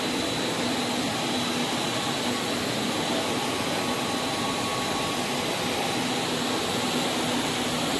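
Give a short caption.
PET monofilament extrusion line running: a steady whir of motors and drawing rollers, with a steady low hum and a high whine over it.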